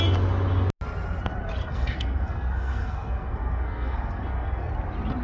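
Steady hum of a running vehicle engine. It cuts off abruptly about half a second in, then gives way to a steady rumble of engine and outdoor noise.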